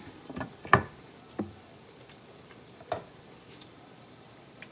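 A few sharp clinks and knocks of a metal utensil and a glass lid against a cooking pot. The loudest comes about a second in and another about three seconds in.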